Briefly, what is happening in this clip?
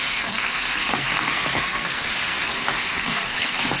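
Minced garlic and fresh Swiss chard leaves frying in hot oil in a pan: a steady sizzle with a few sharp crackles scattered through it.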